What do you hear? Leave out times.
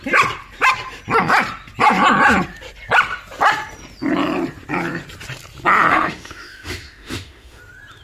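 Two German Shepherds, an adult and a puppy, play-fighting.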